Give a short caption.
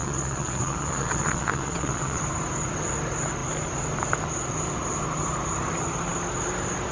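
Night insects trilling in one steady, high-pitched, rapidly pulsing tone.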